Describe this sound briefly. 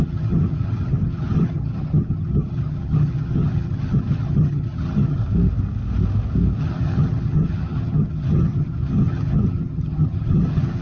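Hurricane Nicole's gusty wind and rain heard from inside a car.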